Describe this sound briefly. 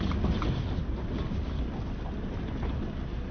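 Stock Toyota Hilux pickup crawling up a rocky track, heard from inside the cab: a steady low rumble of engine and tyres over stones.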